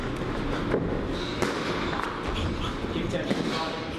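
Boxer's shoes thudding and shuffling on a boxing-ring canvas during shadowboxing, with a few sharp knocks and a constant low rumble. Indistinct voices can be heard in the background.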